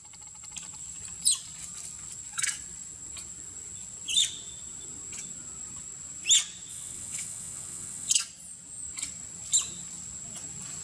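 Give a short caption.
Forest ambience.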